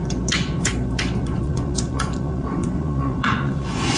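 A metal spoon scooping marinara sauce from a glass bowl and spreading it onto breaded chicken cutlets: a handful of faint clicks and taps, with a soft scrape near the end.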